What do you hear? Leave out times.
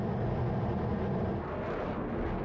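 Fighter jet engine noise from an F-22 Raptor in flight: a steady rush with a low drone beneath it.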